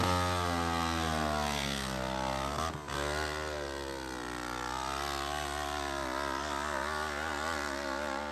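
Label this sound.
motorcycle engine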